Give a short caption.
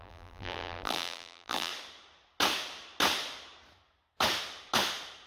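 Smith & Wesson 929 revolver firing 9x19 mm cast-bullet loads.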